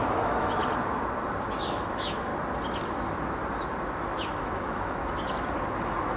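Small songbirds giving short, high chirps that slide downward, scattered every second or so, over a steady background rush.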